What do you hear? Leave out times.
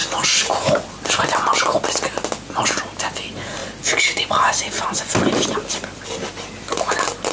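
Close whispering, broken up by many short sharp taps and handling noises as hands work a red Coca-Cola item.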